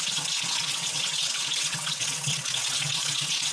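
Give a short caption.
Bathtub faucet running, water pouring out in a steady, unbroken stream.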